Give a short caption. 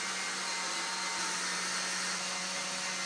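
DeWalt cordless drill with a countersink bit running steadily as it bores deep countersunk screw holes in plywood, its motor giving a steady whine.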